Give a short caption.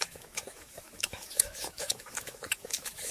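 Close-up eating sounds: a person chewing fish with the mouth open.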